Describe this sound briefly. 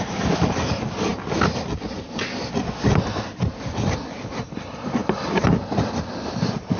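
Rustling, scraping and scattered plastic clicks and knocks as a new cabin air filter is bent and pushed into its plastic housing in a Volvo S80 footwell.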